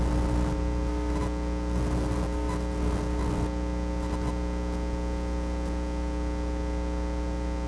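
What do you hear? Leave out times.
Steady electrical hum, several fixed tones held without change, over faint background noise.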